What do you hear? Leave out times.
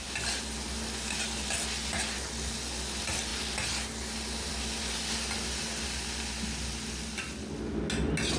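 Metal spatula stirring and scraping through a wok of bamboo shoots and minced pork, with frequent irregular clicks over steady sizzling.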